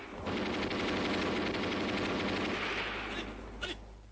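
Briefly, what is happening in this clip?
Battle-scene gunfire.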